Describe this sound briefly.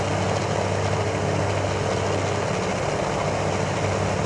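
Lockheed Super Constellation's four Wright R-3350 radial piston engines running steadily at low power, a low pulsing drone with a broad rush of propeller and exhaust noise.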